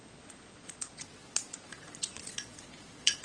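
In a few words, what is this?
slime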